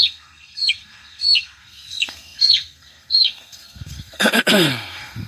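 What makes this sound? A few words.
chick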